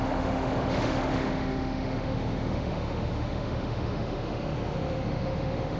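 BMW 330d's 3.0-litre straight-six turbodiesel idling steadily, heard through a 340i exhaust fitted in place of the standard one.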